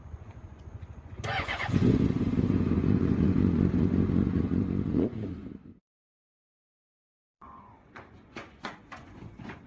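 Motor scooter engine catching with a burst and running loud and steady for about four seconds, then cut off abruptly. After a couple of seconds of silence comes a run of light taps and knocks.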